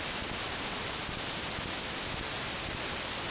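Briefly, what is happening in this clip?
Loud, steady static hiss with no speech, typical of a faulty or disconnected audio feed in the recording.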